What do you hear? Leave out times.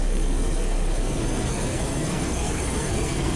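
Engine-room machinery running: a loud, steady din with a deep rumble and steady high-pitched whining tones above it.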